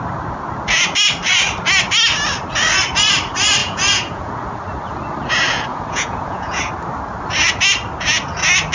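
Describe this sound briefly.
Parrots calling loudly from a tree.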